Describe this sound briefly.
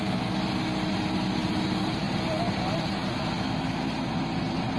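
Hitachi crawler excavator's diesel engine running steadily while the boom and arm work.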